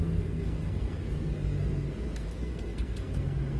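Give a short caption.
Cabin noise of a Boeing 737-700 slowing after touchdown: the steady rumble of its CFM56-7B engines and the wheels on the runway, easing off as the jet decelerates.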